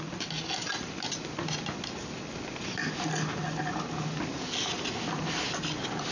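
Light plastic clicks and rattles from a Transformers Strafe action figure being handled and adjusted, with one sharper click about three seconds in.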